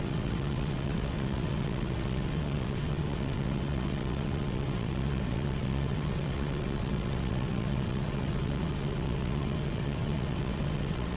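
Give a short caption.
Single-engine light aircraft's engine and propeller droning steadily in flight, heard from inside the cockpit over a rush of air.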